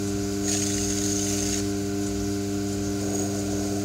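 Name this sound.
potter's wheel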